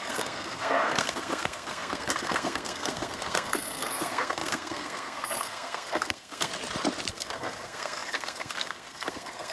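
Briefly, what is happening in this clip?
A Lectric XP 3.0 e-bike with fat 20 x 3 inch tyres riding over a rocky trail: the tyres crunch over gravel while the frame, fenders and loose accessories keep up a constant clatter of clicks and knocks.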